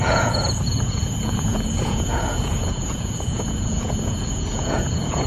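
Crickets and other night insects chirping steadily: a continuous high-pitched trill with a faster pulsing chirp running through it.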